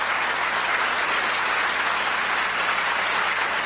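A large audience applauding steadily: dense, even clapping from a packed hall.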